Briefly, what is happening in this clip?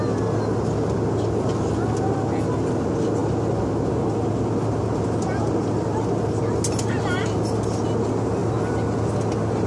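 Airliner cabin noise in flight: a steady drone of engines and air, strongest in a low hum.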